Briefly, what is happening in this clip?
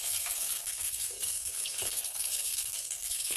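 Whole tomatoes frying in hot oil in a pan over a wood fire.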